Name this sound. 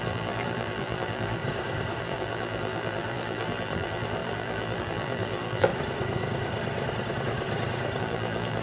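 boat engine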